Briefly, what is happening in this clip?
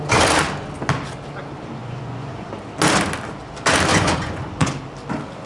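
Basketball play on a backyard hoop over concrete.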